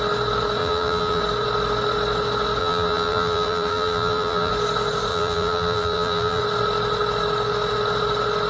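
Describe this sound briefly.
Metal lathe running under power feed while a CNMG 431 carbide insert turns a bar, giving a steady whine of several pitches over the machine's running noise.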